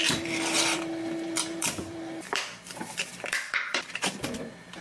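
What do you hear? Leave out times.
Glass jugs and a spoon clink while liquid is poured and stirred to mix a soy sauce seasoning, with a steady hum in the background.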